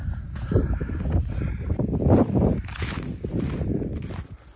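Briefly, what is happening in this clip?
Footsteps in loose sand, a steady run of soft impacts.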